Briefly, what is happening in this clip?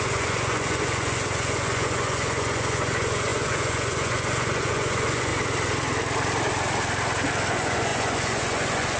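A small engine running steadily at an even speed.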